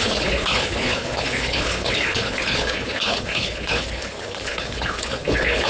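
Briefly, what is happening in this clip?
Fried rice being stir-fried in a wok: a metal spatula clinks and scrapes against the pan over sizzling.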